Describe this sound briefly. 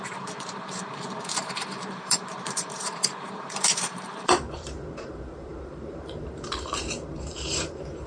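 Knife and fork cutting through a crispy fried breaded egg cutlet, the crust crackling, with several sharp clinks of metal cutlery on a ceramic plate.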